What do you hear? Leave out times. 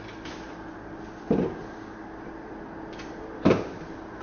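Kitchen clatter: sharp knocks and clicks of dishes, utensils and containers set down on the counter, over a steady low hum.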